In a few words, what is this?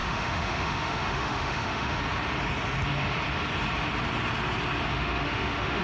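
vehicle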